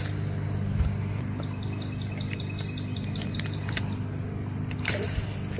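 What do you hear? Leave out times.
Outdoor ambience at a pond.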